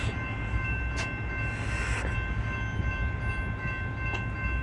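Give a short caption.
Metrolink commuter train approaching.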